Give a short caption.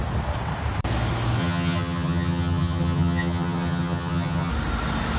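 Diesel engines of heavy trucks, a tractor-trailer and dump trucks, pulling past one after another over road and traffic noise. The engine note shifts in pitch as they accelerate.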